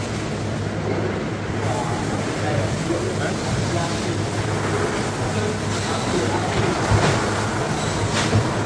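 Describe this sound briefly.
Steady machinery hum and noise of a fish processing room.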